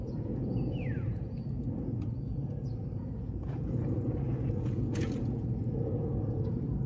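Steady low rumble of wind and tyre noise on the microphone during a mountain-bike ride, with a short falling squeak about half a second in and a sharp click a little past the middle.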